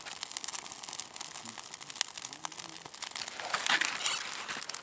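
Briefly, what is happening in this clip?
Burning birch bark crackling as it is held into a pile of dry twigs.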